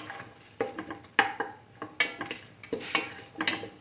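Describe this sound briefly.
A spatula stirring sliced onion, shallots, garlic and ginger in a stainless steel pan, clacking and scraping against the metal over a light sizzle of frying.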